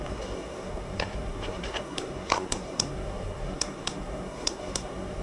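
Computer mouse scroll-wheel ticks and button clicks: a scattering of sharp clicks, some in quick runs, over a faint steady hum.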